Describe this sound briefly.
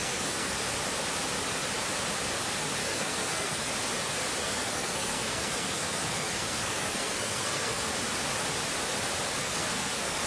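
Loud, steady rush of a tall waterfall on the Pigeon River plunging into its gorge, an even, unbroken roar of falling water.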